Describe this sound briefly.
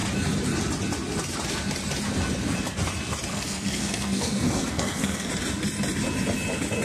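Freight train passing close by: its railcars rolling over the rails with a steady rumble and clickety-clack of wheels over rail joints.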